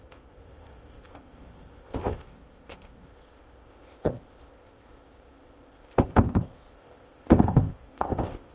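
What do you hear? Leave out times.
Scattered sharp knocks and thumps on a hollow plastic recycling bin lid, some in quick clusters, from birds landing and pecking at peanuts.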